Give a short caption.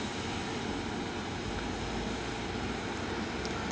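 Steady low drone from a parked KiHa 183 series diesel railcar set, heard before its engines are started.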